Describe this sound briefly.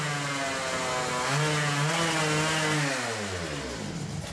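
Engine running and being revved: its pitch climbs and holds high several times, dropping back between revs.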